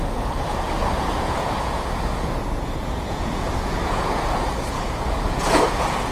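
Steady rush of the dam spillway's outflow water, running at about 1000 cubic feet per second, with a brief louder swish about five and a half seconds in.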